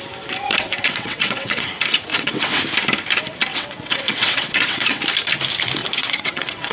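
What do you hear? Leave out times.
Irregular light clicks and taps of a screwdriver and fingers working at screws and fittings on the sheet-metal chassis of a Dell OptiPlex 3011 all-in-one computer.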